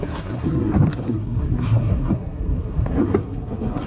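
Wind rumbling on the microphone over open water, with scattered small clicks and knocks.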